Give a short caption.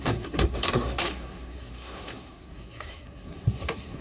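Metal knocks and clinks from the parts of a Kodiak jet-boat pump being worked loose by hand.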